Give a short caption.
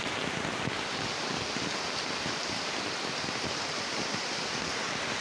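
Steady rain falling on garden plants and paving: a dense, even hiss of drops with fine individual patters.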